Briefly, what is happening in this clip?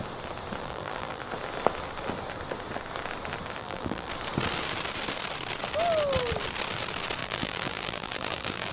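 Ground-fountain fireworks spraying sparks with a dense, crackling hiss.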